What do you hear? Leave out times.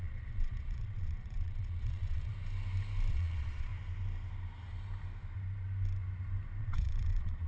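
Steady low rumble of a moving city bus, with road and wind noise, picked up by a camera suction-mounted on the bus's front.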